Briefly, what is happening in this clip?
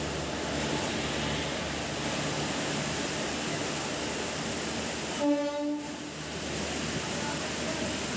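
Heavy rain falling steadily as an Indian Railways electric locomotive hauls a passenger train into the platform.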